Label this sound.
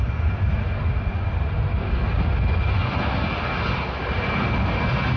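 jet airliner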